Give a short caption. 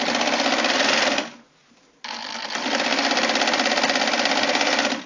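Sewing machine stitching in three runs with short pauses between.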